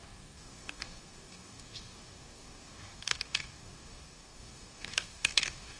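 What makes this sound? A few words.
deer antlers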